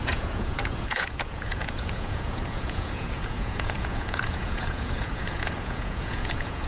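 A single sharp click about a second in, then a few faint ticks over a steady low background hiss: a spinning rod and reel being handled during a cast and retrieve.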